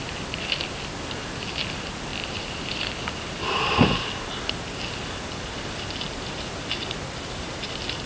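A hiker's soft footsteps swishing through dry grass and forest litter, with his breathing. About three and a half seconds in comes one louder breath, falling in pitch.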